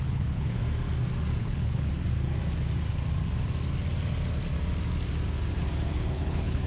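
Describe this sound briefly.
Side-by-side UTV engines running: a steady low engine note from a machine close by throughout, with other side-by-sides driving past and revving briefly.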